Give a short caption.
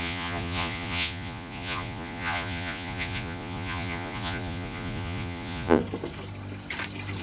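Water sloshing and bubbling in an aquarium.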